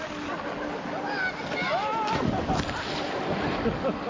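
Heavy rain falling on a lake's surface, a steady hiss. Over it come the calls and chatter of people swimming, busiest in the middle.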